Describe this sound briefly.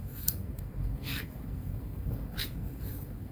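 Knitting needles clicking lightly against each other as stitches are cast on.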